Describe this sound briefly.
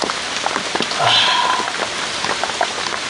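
Steady rain pattering on leaves and the forest floor, a dense scatter of drop ticks.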